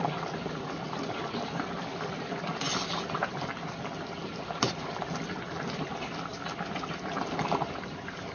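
A steel pot of thick jjajang sauce with pork and vegetables simmering on a gas burner while a ladle stirs through it, with steady soft bubbling and sloshing. A single sharp clink of the ladle against the pot about halfway through.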